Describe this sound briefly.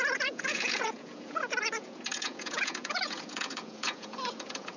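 Scattered light clicks and knocks of hand work at a truck's rear axle and coil spring as the axle is jacked down from the frame.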